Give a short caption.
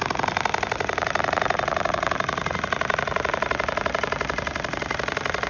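Dematron DM-1280 computer-controlled industrial pattern sewing machine stitching through a quilted upholstery panel: a fast, steady run of needle strokes with a whine that rises and falls in pitch as the machine follows the pattern.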